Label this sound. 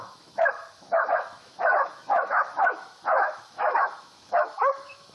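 dog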